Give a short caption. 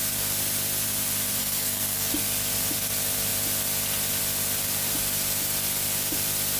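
Steady hiss and electrical hum of the room recording, with a few faint taps of a marker on a whiteboard.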